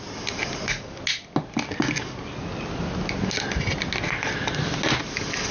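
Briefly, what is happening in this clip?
Plastic camcorder casing being forced apart by hand: scattered clicks, scrapes and small cracks of plastic.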